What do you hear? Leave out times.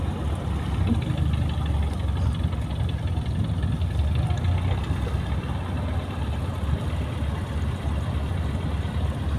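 Inboard diesel engine of a small wooden cantrang fishing boat running steadily at low throttle as the boat eases in to berth.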